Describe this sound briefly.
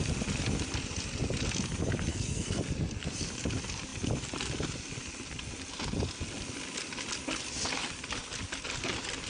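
Mountain bike riding over dry leaf-covered dirt singletrack: tyres crunching through leaves and the bike rattling over bumps, with wind on the microphone.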